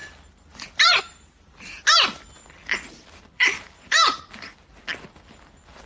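A French bulldog puppy barking: a string of short, high-pitched yapping barks, one or two a second, some loud and some faint.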